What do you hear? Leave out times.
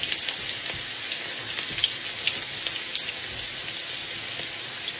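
Sliced onions sizzling in hot oil in a non-stick wok: a steady hiss with small scattered crackles.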